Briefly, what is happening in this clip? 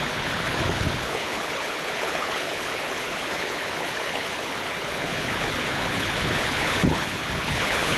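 Heavy hailstorm with rain, hailstones and rain pelting down in strong wind as a dense, steady hiss, with a few brief thumps scattered through it.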